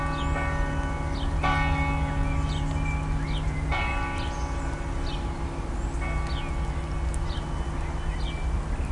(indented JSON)
{
  "title": "Trsat, Gradina, Zvono",
  "date": "2008-05-12 19:00:00",
  "description": "Bell ringing @ Trsat (Rijeka, HR).",
  "latitude": "45.33",
  "longitude": "14.46",
  "altitude": "129",
  "timezone": "Europe/Zagreb"
}